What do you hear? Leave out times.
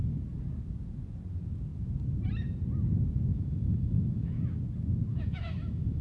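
Birds calling in short, scattered honking calls, with a quick run of several calls later on, over a steady low rumble.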